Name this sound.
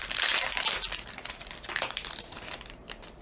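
foil wrapper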